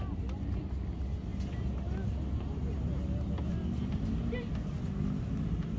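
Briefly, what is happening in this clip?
Steady low rumble of road traffic.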